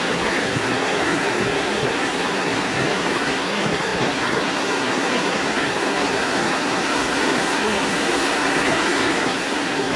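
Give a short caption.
Ocean surf from a hurricane swell breaking steadily on the beach, a continuous wash of waves, with wind buffeting the microphone.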